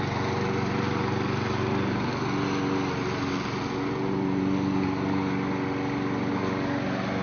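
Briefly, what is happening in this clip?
Briggs & Stratton 625-series 150 cc single-cylinder four-stroke engine of a petrol rotary lawn mower running steadily.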